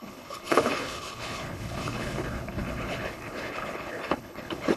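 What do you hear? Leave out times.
A person moving across an attic over wood framing and loose insulation: a few scattered knocks and thuds, with a steady rustling between them.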